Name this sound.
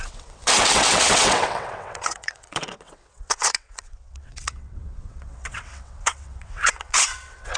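shotgun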